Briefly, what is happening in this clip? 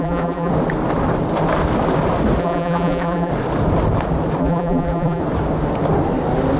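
Boat engine running with a steady low hum under the rush and splash of the wake at the stern, the whole thing rumbling heavily.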